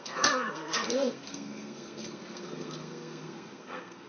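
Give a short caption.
Dogs at play: a dog growling with a low, steady growl.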